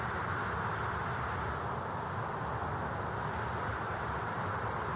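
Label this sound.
traffic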